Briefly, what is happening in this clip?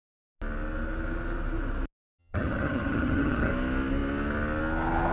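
Motorcycle engine accelerating, its pitch climbing steadily.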